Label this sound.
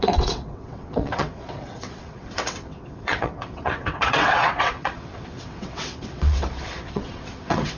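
keys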